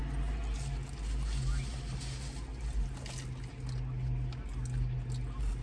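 Steady low hum of a parked car's engine idling, heard inside the cabin, with a few faint clicks and rustles.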